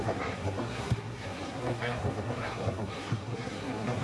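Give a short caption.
Takamax X 10i CNC lathe running: a steady low machine hum.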